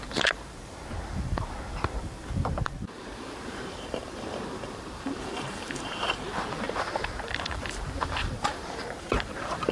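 Rough stones and coarse sand crunching and scraping as they are handled and packed under a bogged-down van's front tyre, with a few sharp knocks of stone on stone standing out.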